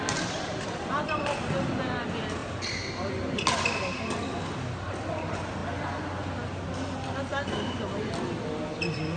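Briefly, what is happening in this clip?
Badminton rackets striking a shuttlecock in a rally.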